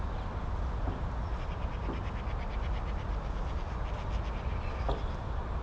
Brussels Heysel, Place de Belgique, under the flag